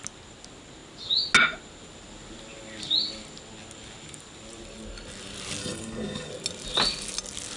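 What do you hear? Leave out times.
Kitchen work sounds.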